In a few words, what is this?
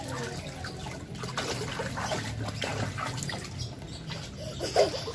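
water splashing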